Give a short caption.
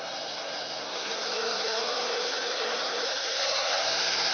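Cordless drill boring dowel holes into a knotty alder frame, its motor whine rising in pitch in several steps and growing louder.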